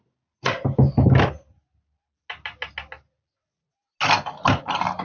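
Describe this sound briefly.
Plastic and wooden toy fruit pieces being cut with a wooden toy knife, pulled apart and handled on a wooden cutting board: a string of short clacks, knocks and rattles, with a few longer scraping stretches and silent gaps between them.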